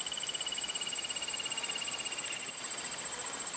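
Insects chirring steadily at a high pitch, with a second, rapid pulsing trill that stops about two and a half seconds in.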